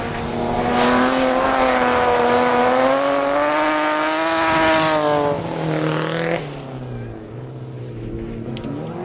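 Four-wheel-drive folkrace car's engine at full throttle, getting louder as it comes close past on a dirt track, its pitch climbing slowly as it accelerates. The sound drops away abruptly about six seconds in, leaving other race engines running more quietly further off.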